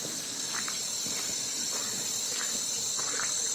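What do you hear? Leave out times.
Insects trilling in a steady, high chorus.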